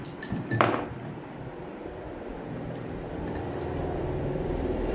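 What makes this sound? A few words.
ice cubes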